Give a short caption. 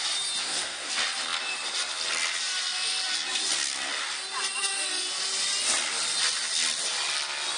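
Gaui X7 electric RC helicopter with a Scorpion motor flying overhead: a steady motor and rotor whine whose pitch rises and falls as it manoeuvres.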